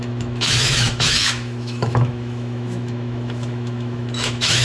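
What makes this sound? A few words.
drill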